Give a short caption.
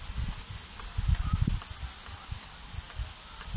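Crickets chirping at night: a steady high trill.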